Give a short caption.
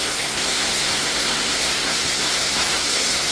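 Artificial waterfall pouring off a rock overhang into a pool: a steady, even rush of falling water.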